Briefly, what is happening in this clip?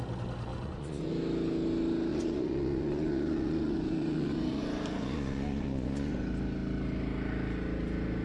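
Boat outboard motor running at idle, a steady low engine hum.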